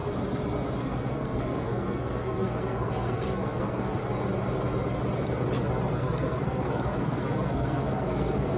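Poreba TPK80 engine lathe running under power with its carriage power-feeding toward the chuck: a steady machine hum with a low drone, growing a little louder near the end.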